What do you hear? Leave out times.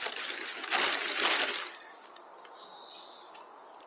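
Rustling of a plastic bag and a bundle of bare-root strawberry plants being handled.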